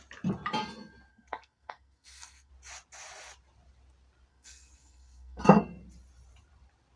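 A WD-40 aerosol can spraying in short hissing bursts, three quick ones a little under two and a half seconds in and another about four and a half seconds in, soaking a stuck exhaust part with penetrating oil. A few light metal clinks come before the spraying, and a loud knock follows about five and a half seconds in.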